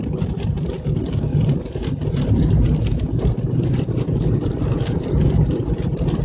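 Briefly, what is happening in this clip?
Car running, a steady low engine and road rumble that swells and eases a few times.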